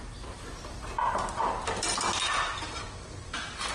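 Light metallic clinks and rattles of metal brake lines and a wrench knocking against the fittings and chassis, in short flurries about a second in, just after two seconds, and once more near the end.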